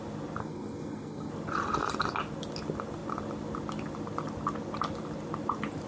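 A person sipping a cold drink and swallowing in a run of quiet gulps, with a sharp click about two seconds in.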